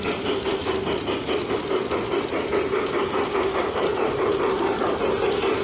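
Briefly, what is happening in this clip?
G-scale model steam locomotive chuffing in a steady quick rhythm as it approaches along the track, growing gradually louder.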